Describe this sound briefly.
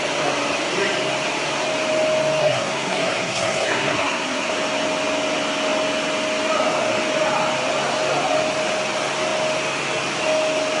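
Upright bagless vacuum cleaner running steadily while being pushed back and forth over a bare concrete floor: a constant motor whine over an even rush of air.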